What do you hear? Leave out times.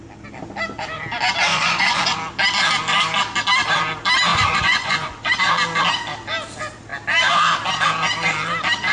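Steady background hiss.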